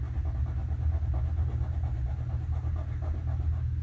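Felt-tip marker colouring in squares on paper: faint, quick repeated scratchy strokes.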